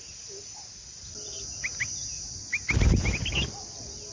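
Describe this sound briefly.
Outdoor nest-side ambience.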